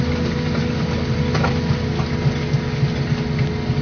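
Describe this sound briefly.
Daewoo 225 crawler excavator's diesel engine running steadily as the machine tracks through deep mud, heard from inside the cab.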